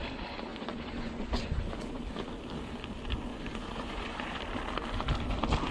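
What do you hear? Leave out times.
Mountain bike rolling fast down a dirt trail: a steady rush of tyres on the ground with frequent rattles and knocks as the bike goes over bumps.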